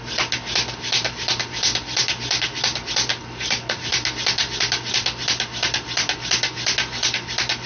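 Tarot cards being shuffled by hand: a continuous, irregular run of sharp card clicks, several a second.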